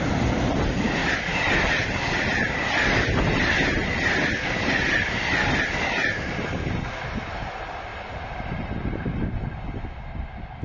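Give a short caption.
Passenger train of Corail coaches passing through a station. A rumble rises as it comes in.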